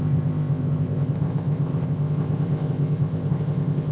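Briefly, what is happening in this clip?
Light helicopter's engine and rotor running steadily, heard from inside the cabin: a loud, even drone built on a strong low hum.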